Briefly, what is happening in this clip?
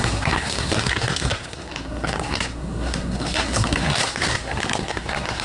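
Plastic poly mailer bag crinkling and crackling irregularly as it is gripped and turned over in the hands.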